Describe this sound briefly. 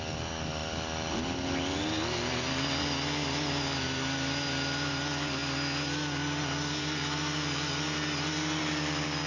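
Small engine of a Ching Yee mini rotary cultivator running under load as its tines churn rice-husk chaff into the soil.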